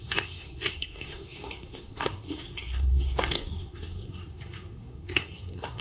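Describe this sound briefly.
Close chewing of a flaky, chocolate-filled pastry tart: soft, irregular mouth clicks and small crunches, faint throughout.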